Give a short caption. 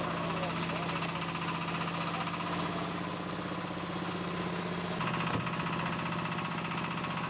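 An engine running steadily with an even low hum, probably driving the hoist that lifts fish crates off the boat, with a few sharp knocks along the way.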